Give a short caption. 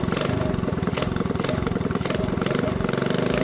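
Mini bike engine running through a straight-pipe header on its newly fitted aftermarket Mikuni carburetor, on a test run after being pull-started.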